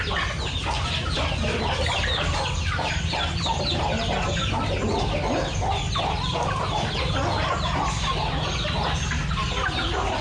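A flock of free-range chickens clucking and calling while being fed, many short calls overlapping without a break.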